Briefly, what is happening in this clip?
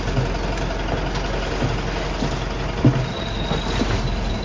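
A bus engine running steadily, heard from inside the cabin.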